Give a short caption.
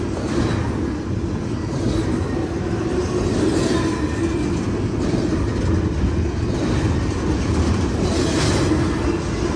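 CSX intermodal freight train passing.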